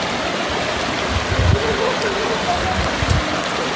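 Shallow river running over rocks: a steady rush of water.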